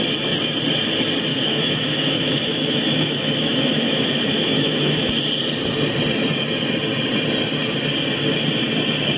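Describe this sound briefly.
Freight train cars rolling past on the rails, a steady, unbroken rumble and rush of wheels and car bodies. It is heard through a live train cam's stream played back on a speaker.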